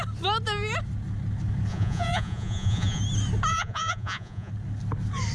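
Straight-piped 6.7 L Cummins diesel idling steadily with a low drone, while people laugh and call out in short bursts over it.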